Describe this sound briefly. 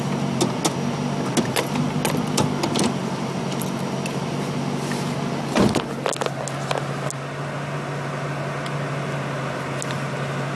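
Supercharged 5.7 L Hemi V8 of a 2006 Dodge Charger idling in Park through an SLP Loudmouth II cat-back exhaust.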